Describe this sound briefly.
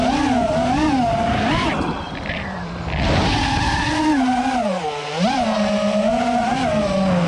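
FPV quadcopter's brushless motors and propellers whining hard, the pitch swooping up and down with every throttle change.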